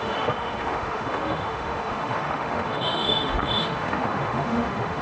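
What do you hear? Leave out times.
Steady road and wind noise from a vehicle driving along a highway.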